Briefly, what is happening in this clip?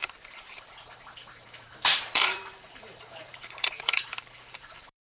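PCP air rifle firing.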